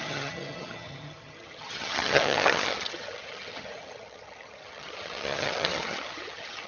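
Sea water washing along the hull of a motor yacht at sea. It surges up and falls away twice, about three and a half seconds apart.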